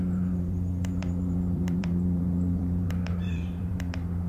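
Repeated sharp clicks of a handheld trail-camera card viewer's buttons as pictures are stepped through, about nine in all, over a steady low hum. A short high-pitched sound comes about three and a half seconds in.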